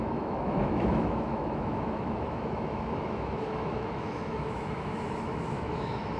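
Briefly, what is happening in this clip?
Inside a Bombardier Movia C951 metro car while the train runs along the line.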